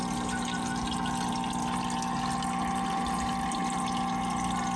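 Turtle tank filter running: a steady motor hum with water trickling.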